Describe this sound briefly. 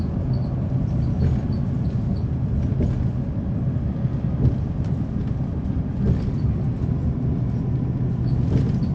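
Cabin sound on board a 2009 NABI 416.15 transit bus powered by a Cummins ISL9 inline-six diesel: the engine runs with a steady low drone, with occasional clicks and rattles.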